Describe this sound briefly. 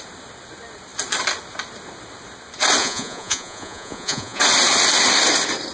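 Crumpled brown paper crinkling and rustling as a cat plays in it.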